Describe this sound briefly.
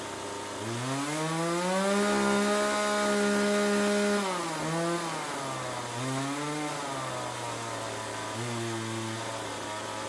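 Chainsaw engine idling and revved repeatedly with no cutting.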